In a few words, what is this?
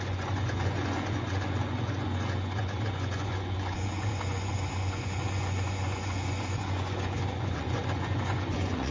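drill press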